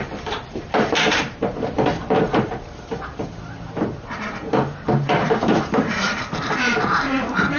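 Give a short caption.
Plastic lid of a KILZ primer bucket being pried at with a hand tool: a string of irregular sharp knocks, clicks and snaps as the tool levers around the stubborn rim.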